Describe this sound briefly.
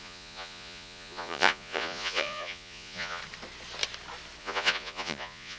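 Car door being opened and a child climbing into the car: a string of clicks, knocks and jacket rustles.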